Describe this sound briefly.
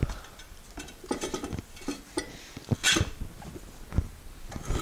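A motorcycle tire being worked by hand onto a spoked wheel rim.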